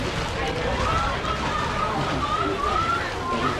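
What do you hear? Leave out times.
A man imitating a chicken.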